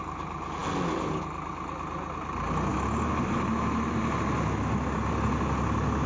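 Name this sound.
tractor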